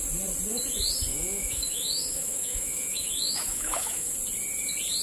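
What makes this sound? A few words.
bird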